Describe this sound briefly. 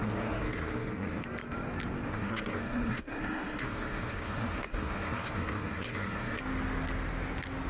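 Street traffic.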